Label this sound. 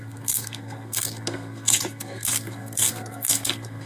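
kitchen scissors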